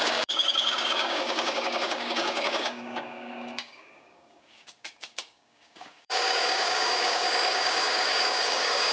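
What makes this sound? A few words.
drill press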